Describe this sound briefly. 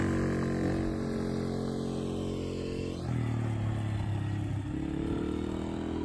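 Polaris Sportsman 90 youth ATV engine revving up as it pulls away.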